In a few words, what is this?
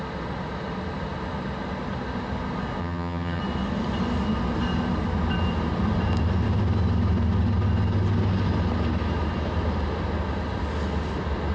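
freight train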